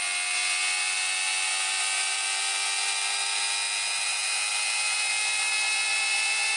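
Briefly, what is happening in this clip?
Compressed air hissing into a Tesla turbine that spins up a 110 volt electric generator: a loud steady hiss starts abruptly.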